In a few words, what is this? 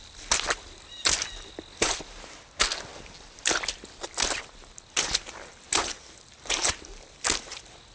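footsteps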